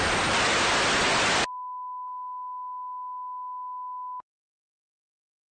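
Loud TV static hiss that cuts off about one and a half seconds in, giving way to a steady single-pitch test-tone beep (about 1 kHz, the colour-bar tone) that stops abruptly a few seconds later.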